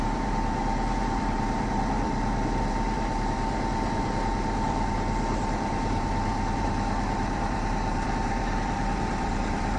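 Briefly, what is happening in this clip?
Narrowboat engine running steadily under way.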